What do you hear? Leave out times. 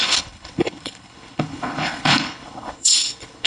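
Kitchen dishes being handled on a counter.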